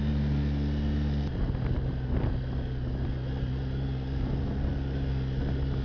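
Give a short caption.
ATV (quad bike) engine running under way at a steady speed.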